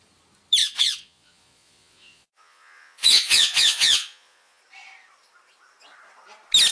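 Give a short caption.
Parrots squawking: loud, harsh calls in short bursts.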